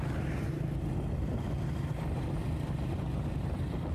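Motorcycle engine running steadily at road speed, heard from on the bike, with wind rushing over the microphone.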